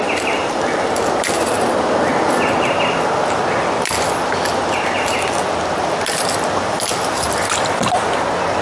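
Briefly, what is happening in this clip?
Small metallic clicks and clinks of a lure's hooks and pliers as a caught fish is unhooked, over a faint steady hum of distant road traffic.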